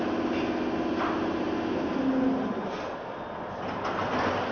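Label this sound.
subway train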